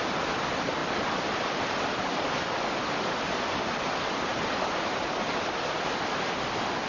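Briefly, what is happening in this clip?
Steady, unbroken rush of water in heavy rain, an even noise with no let-up.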